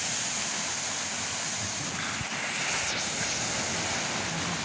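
Sea surf breaking and washing over shoreline rocks, a steady rushing that swells slightly about two to three seconds in.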